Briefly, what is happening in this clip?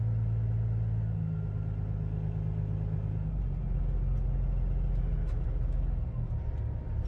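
Caterpillar C15 (6NZ) diesel engine of a Peterbilt 379, heard from inside the cab as the truck moves at low speed, its revs rising and falling several times.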